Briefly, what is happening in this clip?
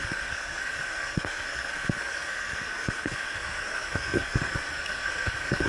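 Mountain stream flowing over rocks, heard close to the water's surface.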